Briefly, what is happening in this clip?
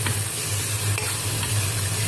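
Garlic paste frying in oil in a stainless steel wok: a steady sizzle with repeated scraping of a metal spoon against the pan as it is stirred, over a constant low hum.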